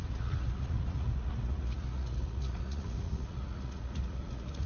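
Steady low rumble of a car driving slowly, heard from inside the cabin, with a few faint clicks.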